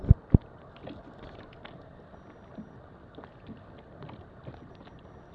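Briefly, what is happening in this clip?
Small waves lapping and splashing against a kayak hull, with scattered light taps.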